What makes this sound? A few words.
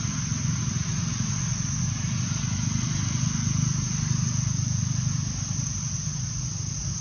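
engine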